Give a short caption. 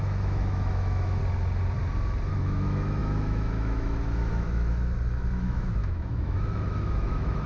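BMW R1150 GS boxer twin engine running under way, with wind and road noise.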